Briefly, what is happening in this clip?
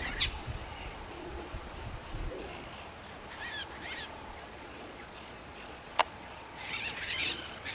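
Wild birds calling in short bursts of quick chirps.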